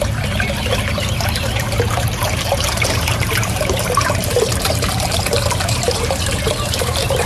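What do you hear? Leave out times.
Garden fountain water trickling steadily.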